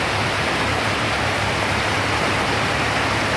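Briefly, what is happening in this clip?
Brown, rain-swollen stream rushing over rapids.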